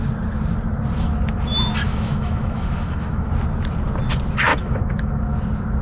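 A steady low motor hum, with a few faint chirps and clicks over it.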